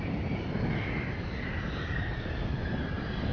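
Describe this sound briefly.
Mitsubishi F-2 fighter's General Electric F110 turbofan running at taxi power: a steady high jet whine over a low rumble.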